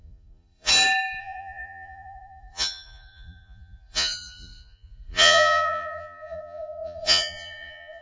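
Temple bells struck five times, a second or two apart, each strike ringing on and fading. The strikes differ in pitch, so more than one bell is being rung.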